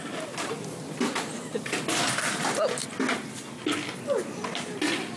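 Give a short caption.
Young children's voices at play.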